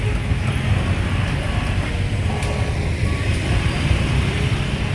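Busy street ambience: a steady low rumble of motorbike and road traffic, with faint voices.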